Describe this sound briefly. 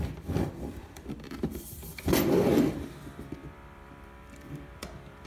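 Clear plastic clamshell packaging of a hand mixer handled on a wooden table.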